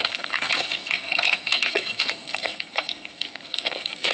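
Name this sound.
slime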